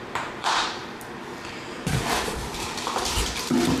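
One sharp knock a little over half a second in, as a hard plastic irrigation part is set down. From about halfway, irregular handling and rustling as parts are moved about in a cardboard box.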